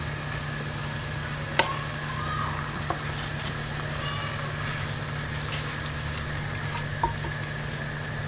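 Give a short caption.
Steady hum and hiss of a pan of thin tamarind gravy heating on a gas burner, with a few light knocks of a wooden spatula against the pan as it is stirred.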